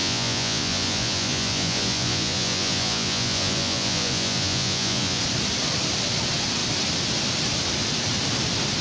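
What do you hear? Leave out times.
A waterfall's loud, steady rush of falling water.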